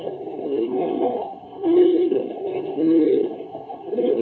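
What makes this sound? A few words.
dove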